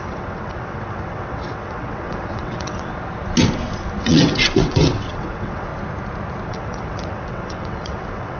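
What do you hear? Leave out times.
Metal rod elements of a yagi TV antenna being twisted and snapped into their locking clips on the boom.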